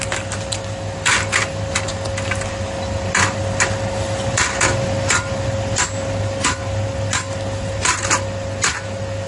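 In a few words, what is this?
golf club strikes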